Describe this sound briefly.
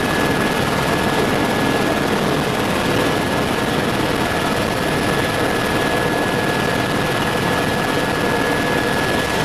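Helibras HB 350 Esquilo helicopter in flight, heard from inside its cabin: a loud, steady rotor and engine noise.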